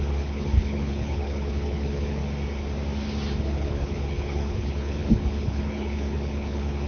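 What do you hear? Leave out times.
Large floor drum fan running steadily with a low hum, with a few short knocks over it.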